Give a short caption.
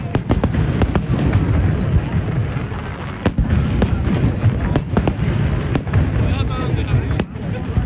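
Aerial fireworks shells bursting: about a dozen sharp bangs at irregular intervals over a continuous low rumble.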